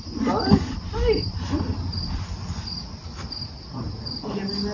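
Cricket chirping outdoors, a thin high chirp repeating regularly about every two-thirds of a second, with faint voices in the first second or so.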